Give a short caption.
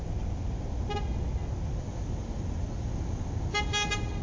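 Horn toots over a steady low rumble.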